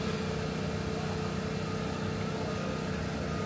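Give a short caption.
A machine running steadily with a constant low hum and a fixed tone over it, not changing in speed.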